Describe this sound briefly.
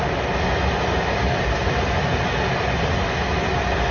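Passenger train hauled by a TCDD DE 24000 diesel-electric locomotive running at a steady speed, heard from a carriage window.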